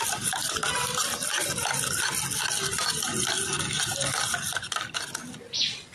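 Metal spoon beating raw egg with chopped onion and green chili in a small steel bowl: a fast run of clinks and scrapes against the bowl's sides that stops about four and a half seconds in.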